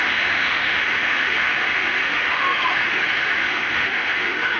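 Concert audience applauding, a steady dense clapping played back from a live concert DVD.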